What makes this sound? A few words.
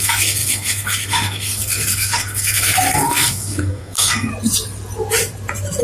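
crayon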